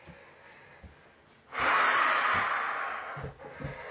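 A person's loud, breathy gasp close to the microphone about two seconds in, lasting over a second, then a second shorter breath near the end.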